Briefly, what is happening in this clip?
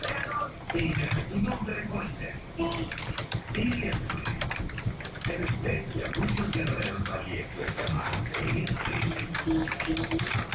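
Typing on a computer keyboard: a steady run of quick key clicks as a sentence is typed out.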